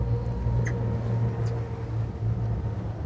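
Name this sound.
outboard motor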